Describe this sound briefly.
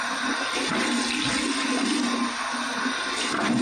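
Water running steadily from a bathroom sink tap, with splashes as cold water is cupped onto a freshly shaved face.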